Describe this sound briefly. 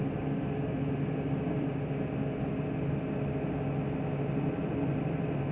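Tractor engine running steadily under load while pushing a front-mounted snow plow, a continuous drone with held tones.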